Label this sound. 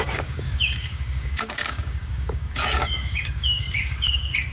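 paper bag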